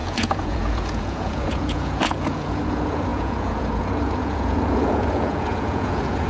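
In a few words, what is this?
car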